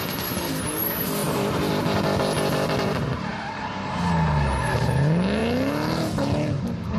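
Two BMW drift cars sliding in tandem, engines revving hard over the skid of their tyres. Engine pitch drops about four seconds in and then climbs steeply again.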